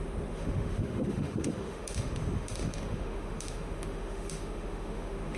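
Felt-tip marker writing on a whiteboard: short irregular scratching and squeaking strokes as a word is written, then a few sharp clicks and strokes as it is underlined.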